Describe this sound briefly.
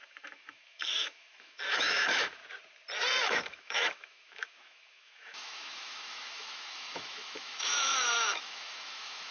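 20V cordless drill driving screws into pine boards: a series of short whirring bursts of the motor.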